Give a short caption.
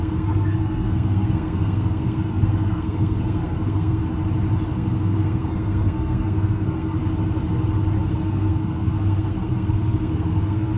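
Steady cabin noise inside a Boeing 757: engine and airflow hum with a low, pulsing throb, holding an even level throughout.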